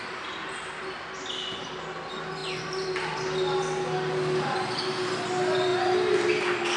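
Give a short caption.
Basketball game on a hard court: a ball bouncing and short squeaks and knocks of play.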